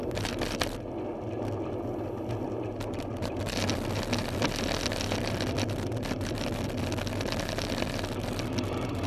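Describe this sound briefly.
Wind rushing over the microphone of a bicycle-mounted camera while riding, mixed with road noise.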